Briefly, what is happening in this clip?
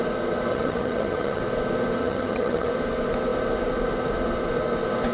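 TIG welding arc burning on a thin steel car body panel while a trim hole is filled with filler rod.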